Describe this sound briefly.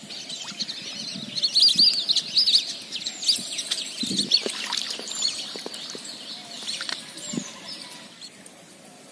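Birds chirping over a pond.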